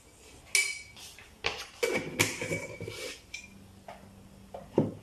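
Kitchen handling sounds of plastic jars and containers: a sharp click just under a second in, a clattering rustle a couple of seconds in, then a few light knocks as things are set down.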